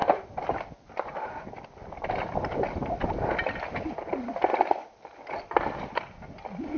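Footsteps crunching irregularly over loose rubble and through tall grass, with equipment shuffling as the player moves.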